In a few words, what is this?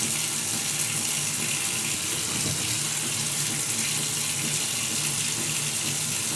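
water tap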